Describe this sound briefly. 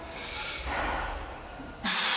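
A man breathing hard under load during barbell hip thrusts.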